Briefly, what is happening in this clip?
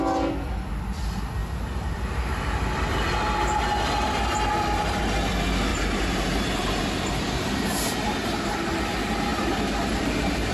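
Freight train led by several Union Pacific diesel locomotives passing close by.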